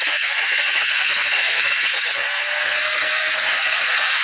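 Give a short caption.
Electric angle grinder running with its disc ground against a piece of metal: a loud, steady hiss with a motor whine that wavers slightly with the pressure.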